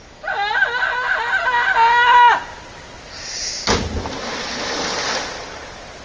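A long held yell of about two seconds, loudest at its end, then a sharp splash just before four seconds in as a person jumping off a rock hits the pond, with water hissing and spattering for about a second and a half after the impact.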